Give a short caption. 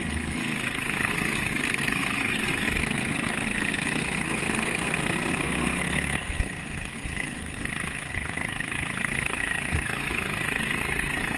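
Racing lawn mower's Briggs & Stratton Vanguard engine running hard, heard close up from on board.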